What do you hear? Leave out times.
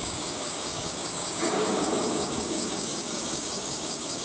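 Cicadas droning steadily with a fast, even pulsing, over a faint low rumble.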